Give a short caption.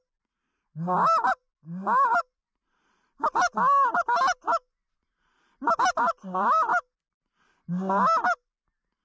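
Goose call blown in a loud series of honks, singly and in pairs, each note starting low and breaking up high.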